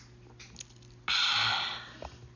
Sound effects > Human sounds and actions
crack open soda can and take a sip.
drink, satisfaction, soda, taste, thirst